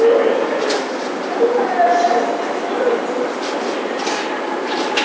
Soundscapes > Urban
250811 05h18 Albi 60ish Rue Rinaldi - Babycrying street ambience
Subject : Date YMD : 2025 August 11 Early morning : Location : Albi 81000 Tarn Occitanie France. NT5 with a omni capsule (NT5-o). Weather : 24°c ish 60% humidity clear sky, little to no wind (said 10km/h, most locations I was was shielded) Processing : Trimmed and normalised in Audacity.